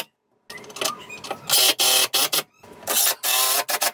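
Cordless drill/driver driving screws into a wooden 2x4 header overhead, running in about four short bursts of half a second to a second each, with brief pauses between them.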